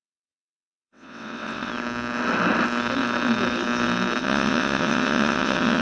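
Dead silence for about a second and a half, then an electrical hum and buzz fades in and holds steady. A thin high whistle dips in pitch and comes back, like the noise of an untuned analogue TV.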